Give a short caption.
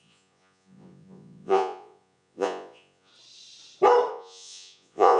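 Dogs barking and growling at each other in a scuffle.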